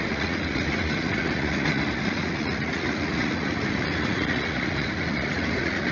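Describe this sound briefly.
Freight train of covered hoppers and autorack cars rolling past on the rails.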